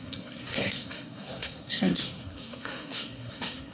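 Close-up eating sounds: wet chewing and lip smacking with scattered sharp clicks as prawn shell is peeled and eaten by hand. A brief, louder low sound about two seconds in, over a faint steady electrical hum.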